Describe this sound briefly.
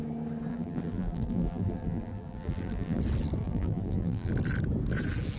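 Fishing reel squeaking and whirring as it is cranked against a hard-pulling bull redfish. The reel is strained by the fish.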